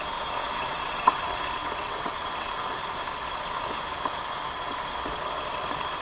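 Steady underwater hiss of stream water picked up through an underwater camera, with a few faint clicks and one sharper click about a second in.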